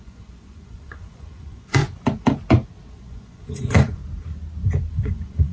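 Makeup items being closed and set down on a tabletop. Four quick clicks about halfway through, then a louder knock, followed by a few lighter taps.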